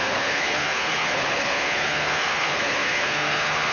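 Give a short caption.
Onboard sound of an Auto GP single-seater's Zytek V8 engine, with a steady rush of wind. The pitch sinks as the car slows through a corner.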